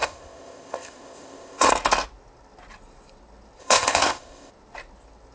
Sound effects > Objects / House appliances
Sunglasses being dropped.